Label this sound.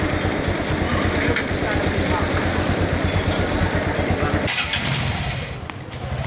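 vehicle engine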